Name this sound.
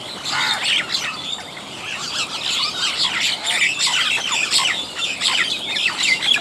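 bird flock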